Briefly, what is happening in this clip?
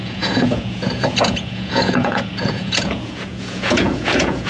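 Irregular metal clicks and clunks as the driveshaft universal joint of a 2006 Kia Sorento is twisted back and forth by hand, the joint being replaced.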